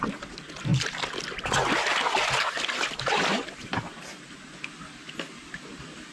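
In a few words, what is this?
water splashing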